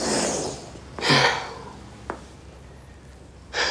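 A distressed teenage boy close to tears breathing heavily twice, the second breath louder with a short voiced catch, like a sigh or stifled sob.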